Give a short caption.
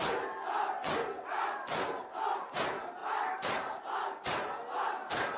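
A crowd of mourners chanting a noha together.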